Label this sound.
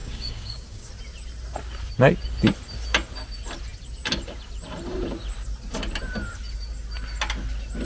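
ratchet wrench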